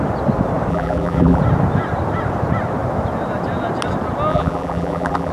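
Wind rumbling on the microphone over an open cricket ground, with a run of short repeated bird-like calls early on. About four seconds in there is a single sharp knock, and just after it a short honk-like call.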